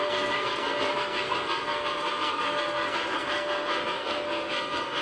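MTH RailKing O-gauge Union Pacific Big Boy model locomotive running, its onboard sound system playing steady rhythmic steam chuffing and hiss over the rattle of its wheels on the track, with a steady hum underneath.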